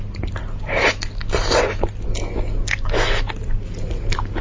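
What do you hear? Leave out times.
Close-miked eating of soft Musang King durian flesh: irregular wet mouth smacks and clicks as it is bitten and chewed.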